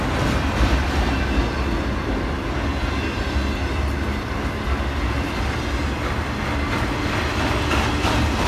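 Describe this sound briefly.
Intermodal freight train of double-stack container well cars and trailer cars rolling past: a steady rumble of steel wheels on rail.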